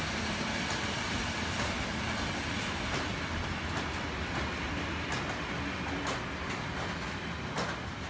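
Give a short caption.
Electric freight train of loaded car-carrier wagons passing, with a steady rumble and a clatter of wheels over rail joints.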